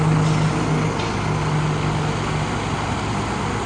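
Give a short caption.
Cummins 5.9L diesel engine of a Ford F800 work truck running steadily.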